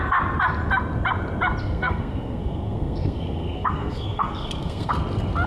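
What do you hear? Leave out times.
Hen turkey yelping done by a hunter on a mouth call.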